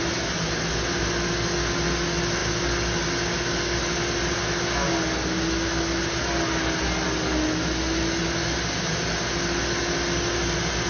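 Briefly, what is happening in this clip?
An electric motor switching on and running steadily, with a hum and a high whine that dip briefly in pitch a few times.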